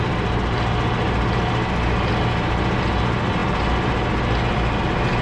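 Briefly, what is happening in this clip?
MB Trac tractor's diesel engine running steadily under load while towing a manure spreader.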